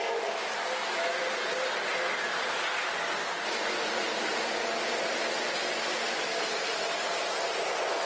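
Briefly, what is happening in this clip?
O-gauge Lionel LionChief GE ET44 Tier 4 locomotive and double-stack well cars running around the track: a steady rumble of small wheels on rail mixed with the engine's onboard diesel sound.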